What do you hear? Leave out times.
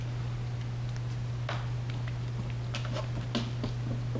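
Scattered light taps and clicks from kittens' paws and claws on a corrugated cardboard cat scratcher and the floor, over a steady low hum.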